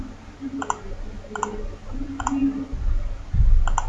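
Computer mouse clicking about once a second, each click a quick press-and-release pair, as whiteboard tools are picked. A brief low rumble comes about three and a half seconds in.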